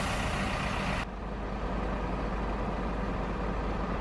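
A truck's air brakes letting out a loud hiss of compressed air for just over a second, cutting off sharply, over the steady low running of a diesel engine.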